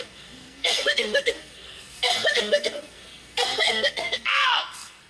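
A woman retching and coughing into a plastic bag in four harsh bursts a little over a second apart, followed by a loud, falling vocal cry.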